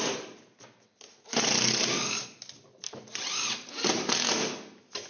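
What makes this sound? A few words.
drill-driver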